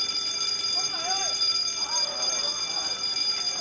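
Short shouts from footballers on the pitch, three calls about a second apart, over a steady high-pitched whine of several held tones. The sound cuts off suddenly near the end.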